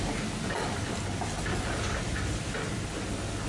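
A few light clicks and taps over a steady low room hum, the two sharpest about a second in and near the end.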